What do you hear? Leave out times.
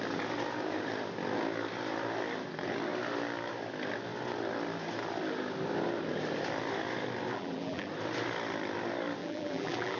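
Several Honda CRF dirt bikes revving hard as they circle inside a steel-mesh globe of death, their engines running together without a break.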